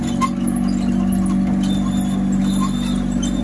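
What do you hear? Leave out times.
A vehicle engine running steadily, with short squeaks and clicks from a boat trailer's hand winch being cranked as the boat is pulled onto the trailer.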